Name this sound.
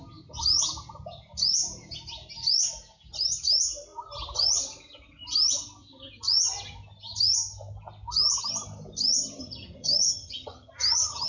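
bird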